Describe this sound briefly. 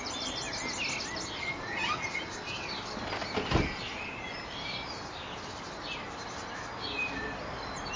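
Several small songbirds chirping, with quick trills of repeated notes now and then, over a steady background hiss.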